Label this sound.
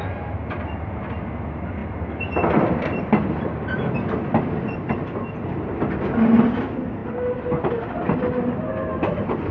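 train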